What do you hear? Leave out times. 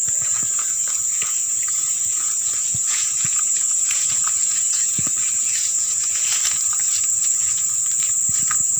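Insects droning steadily at a high pitch.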